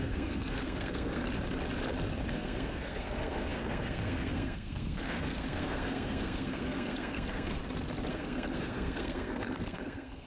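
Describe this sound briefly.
Wind buffeting the microphone of a mountain biker's camera, with the tyres rolling over a dry dirt and gravel trail. The rumbling noise dips briefly a few times.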